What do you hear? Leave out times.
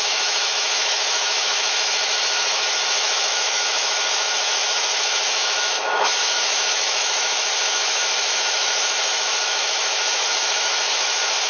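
Steady rush of compressed air streaming from a blow gun on the tank outlet while the three-cylinder PV3080 piston compressor, driven by a 5.5 kW motor, runs under load.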